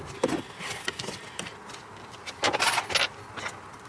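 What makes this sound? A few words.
plywood framing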